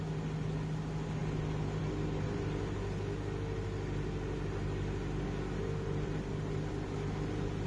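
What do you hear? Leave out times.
Kubota MU5502 tractor's four-cylinder diesel engine running steadily under load as it drives a rotavator through wet paddy mud, heard loud and close from the driver's seat.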